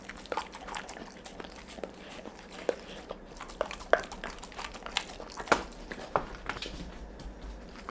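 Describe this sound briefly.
A dog eating raw food off a wooden cutting board: a run of wet licks, smacks and chewing, with a few sharper knocks.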